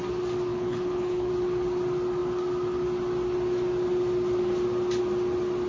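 A steady hum at one unchanging pitch, with a faint click about four and a half seconds in.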